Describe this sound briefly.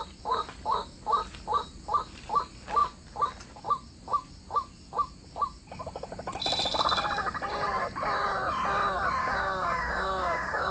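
White-breasted waterhens calling.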